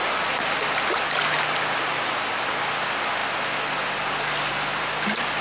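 Steady rush of a shallow creek flowing over rocks, with a few brief splashes from a hooked brown trout thrashing at the surface near the bank, about half a second in and again near the end.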